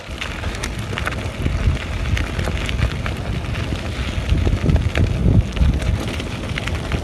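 Mountain bike riding down a gravel track: wind rumbling on the microphone, with tyres crunching on loose gravel and the bike rattling over bumps in frequent short clicks. The rumble grows louder about half a second in.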